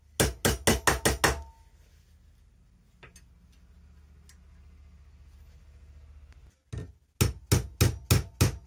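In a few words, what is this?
hammer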